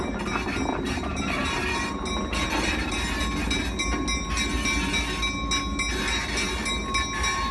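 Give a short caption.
California Western No. 65, a GP7 diesel-electric locomotive, running with a steady low engine rumble as it rolls slowly by at walking pace.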